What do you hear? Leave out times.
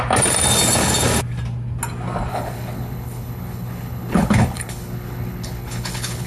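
A metal fork and spoon stirring and clinking against a glass measuring cup, with scattered taps and scrapes.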